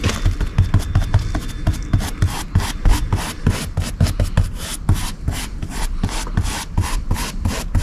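A short-trimmed cheap bristle paintbrush dabbing thick vinyl paint through a stencil onto an inflatable dinghy's tube: quick, irregular soft taps, several a second.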